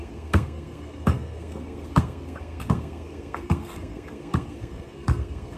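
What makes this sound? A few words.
basketball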